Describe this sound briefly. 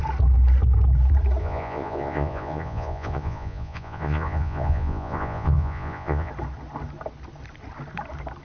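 Kayak being paddled: the double-bladed paddle dipping and splashing in the water in an uneven rhythm, with a few sharp knocks and several loud low thumps.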